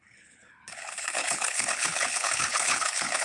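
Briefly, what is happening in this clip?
Wire whisk beating a thin liquid in a plastic bowl.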